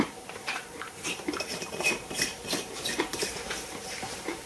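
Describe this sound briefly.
Irregular clicks, clinks and light knocks of metal parts and tools being handled on a workbench around a vacuum-tube transmitter.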